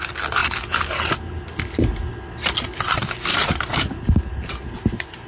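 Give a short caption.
A diecast car's blister card being opened by hand: the cardboard backing tears and the plastic blister crinkles and rustles as it is peeled away.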